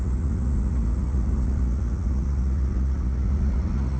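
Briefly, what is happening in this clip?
Nissan Note e-Power driving on a winding road: a steady low rumble of drivetrain and road noise.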